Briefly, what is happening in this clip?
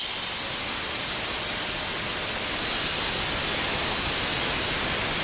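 Benchtop drill press running, its step bit cutting holes in a steel plate with a steady motor hum and a high cutting whine.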